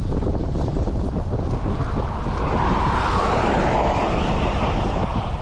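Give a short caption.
Wind buffeting the microphone of a camera on a moving bicycle, a steady low rumbling rush.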